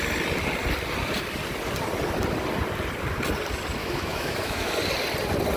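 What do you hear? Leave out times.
Road traffic passing close by: car and truck engines and tyres swell and fade as vehicles go past.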